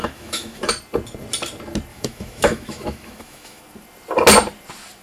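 Hemingway Kits instrument vice being handled and repositioned in its holder: a run of irregular metal clicks and knocks, with one louder clunk a little after four seconds in.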